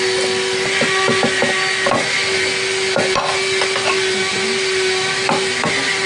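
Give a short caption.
Wooden boards and an aluminium speed square being handled and set down on a wooden plank.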